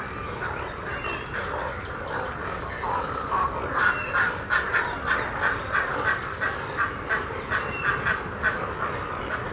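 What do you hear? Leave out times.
Chorus of many nesting birds calling at once in a rookery colony.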